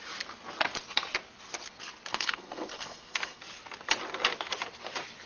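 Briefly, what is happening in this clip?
Plastic laminating film and its paper backing being handled and peeled apart by hand: irregular crinkling and rustling with sharp crackles throughout.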